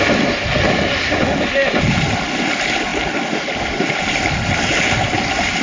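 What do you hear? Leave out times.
A black Labrador retriever splashing as it swims and wades through shallow marsh water, retrieving a shot duck, with wind on the microphone.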